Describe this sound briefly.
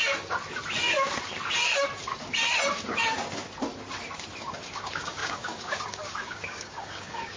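A flock of Ross 308 broiler chickens clucking.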